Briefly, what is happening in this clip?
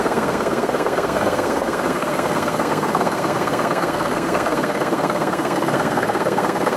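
Steady drone of an aircraft's engines heard from on board.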